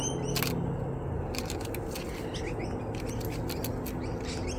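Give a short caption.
Birds chirping in short, repeated calls, with many scattered sharp taps as corellas peck seed from the feeder trays. A steady low hum runs underneath.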